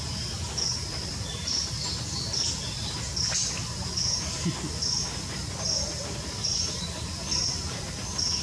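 Insect chirping steadily in the mangrove: short, high chirps repeated about once a second, over a faint low rumble.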